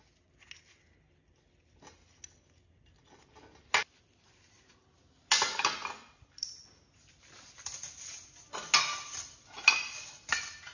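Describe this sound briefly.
Metal parts and hand tools clinking and clattering as they are handled on a workbench, in scattered flurries with sharp single clicks between them.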